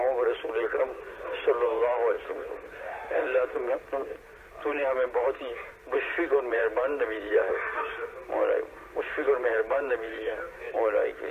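Speech: a man's voice talking, thin and narrow-band like a telephone or radio line.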